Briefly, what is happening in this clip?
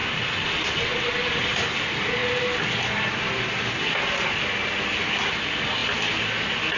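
Soy-glazed pork belly sizzling steadily on a round stovetop grill pan over a gas burner.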